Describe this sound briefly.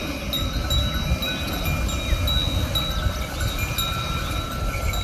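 Bull-driven Persian wheel (rehat) at work. Chime-like ringing tones recur again and again over a steady low rumble of running water and turning gear.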